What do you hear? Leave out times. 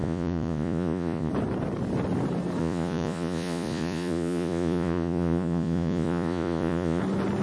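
Kawasaki Ninja 400's parallel-twin engine running hard at speed, heard under heavy wind rush on the microphone.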